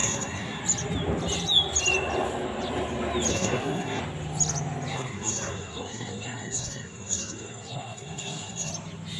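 Small birds chirping in short, high, scattered calls, with a couple of clearer chirps about two seconds in and again near the end.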